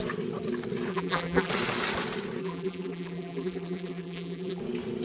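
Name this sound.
water splashing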